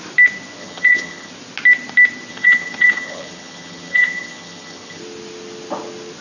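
Panasonic cordless phone handset beeping once for each key pressed as a seven-digit number is keyed in: short high beeps, unevenly spaced. Near the end a faint low steady tone, then a quick run of faint stepped tones as the number is dialled out.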